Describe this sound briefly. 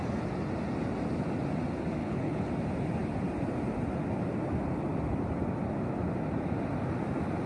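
Steady roar of ocean surf breaking on the beach, mixed with wind noise.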